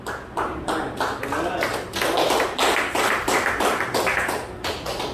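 A steady run of sharp taps or claps, about three to four a second, with voices over them that are loudest in the middle.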